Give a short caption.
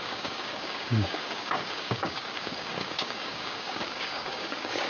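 Steady rain falling, with a few sharp taps and clicks scattered through it.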